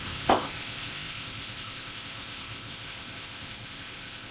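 Seasoned meat frying in a hot skillet on a portable gas burner, a steady sizzling hiss as it crisps over raised heat. One sharp knock about half a second in.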